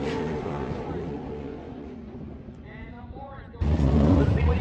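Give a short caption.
Drag race cars launching off the starting line at full throttle, their engine note climbing as they pull away and fading down the track.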